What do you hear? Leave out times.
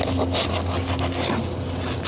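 Straight-bladed knife cutting a sheepshead fillet free around the rib cage on a plastic cutting board: soft tearing and scraping with scattered small clicks.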